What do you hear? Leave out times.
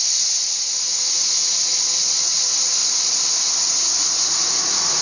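Cicadas singing in a steady, loud, high-pitched chorus.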